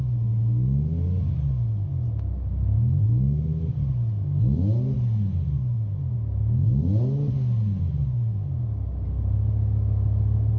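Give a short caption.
BMW M6's S85 5.0-litre V10 being free-revved at a standstill through its quad-pipe exhaust.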